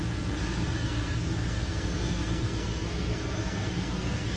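Steady low rumble and hum of running boiler-room machinery, with faint steady tones above it and no distinct knocks.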